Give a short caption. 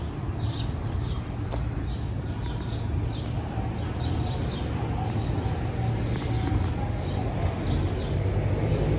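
Steady rumble of city traffic from the street beyond the courtyard.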